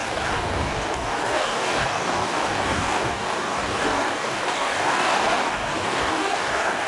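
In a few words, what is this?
water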